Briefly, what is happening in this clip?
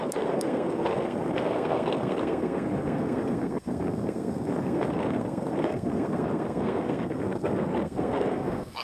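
Wind buffeting the microphone.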